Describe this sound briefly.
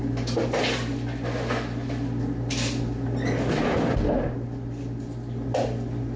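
Kitchen clatter over a steady low hum.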